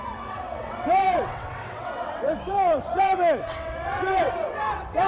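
Spectators yelling encouragement to a lifter: a run of short, loud shouts that rise and fall in pitch, some voices overlapping, over the hubbub of a packed gym.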